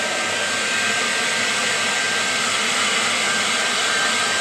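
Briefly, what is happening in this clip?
Handheld hair dryer running steadily, a rush of air with a thin high whine, as it blows on a wet cat's fur.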